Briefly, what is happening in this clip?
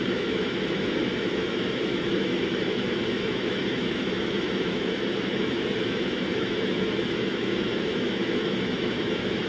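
Steady, even hiss and hum of background noise that does not change.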